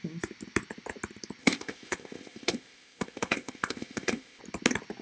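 Rapid typing on a computer keyboard, quick key clicks in two runs with a brief pause about two and a half seconds in.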